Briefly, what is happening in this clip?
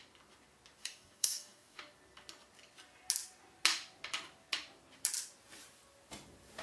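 Small black plastic pegs clicking against a green plastic peg-solitaire board and its plastic tray as they are lifted out, pushed into holes and dropped aside.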